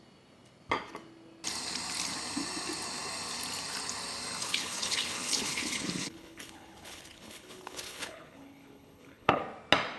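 Tap water running over sausages held on a plate in a stainless steel sink, splashing for about four and a half seconds and then shut off. Near the end come two sharp knocks, the plate being set down on the countertop.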